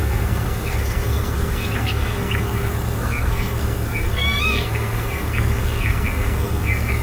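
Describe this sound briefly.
Morning bush ambience of wild birds.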